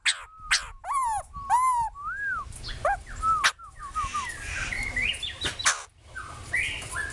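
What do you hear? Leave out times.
Caged laughingthrush (khướu đầu bạc) singing: a long series of loud whistled notes, each rising and falling, mixed with quick chattering runs and sharp clicks.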